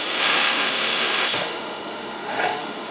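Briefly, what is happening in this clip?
Electric welding arc on aluminium cooler brackets.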